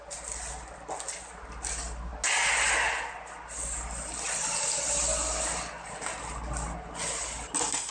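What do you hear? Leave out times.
Plastic-wrapped tissue pack rustling as it is taken from a coin-operated tissue vending machine.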